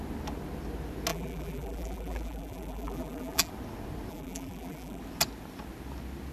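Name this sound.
CD player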